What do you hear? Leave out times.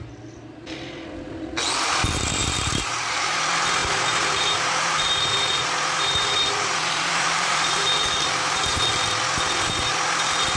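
Stick-welding arc crackling and sizzling steadily as an electrode burns along an overhead weld joint.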